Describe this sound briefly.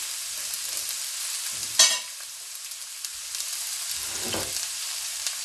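Sliced carrot, onion and pepper strips frying in hot oil in a pan.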